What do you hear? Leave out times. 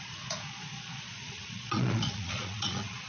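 Metal spoon scraping and knocking against a steel pot while turning cooked rice: a handful of separate scrapes and clinks with pauses between them.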